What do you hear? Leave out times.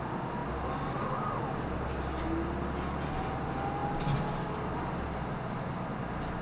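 Isuzu PKG-LR234N2 (Erga Mio) city bus running: steady diesel engine rumble and road noise.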